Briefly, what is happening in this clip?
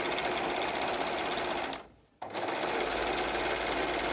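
Singer four-thread overlock serger stitching sequined fabric.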